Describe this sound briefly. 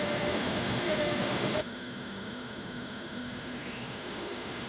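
Steady hiss of wire-feed welding from a portable automatic bore welder, with a faint wavering whine.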